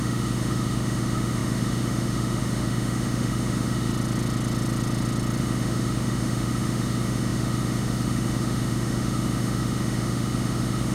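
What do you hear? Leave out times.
Hot air rework equipment running: the Hakko FM-206 station's hot air pencil and the preheater blowing hot air onto a PCB during the reflow stage of the soldering profile. A steady low hum with a hiss of air over it, unchanging throughout.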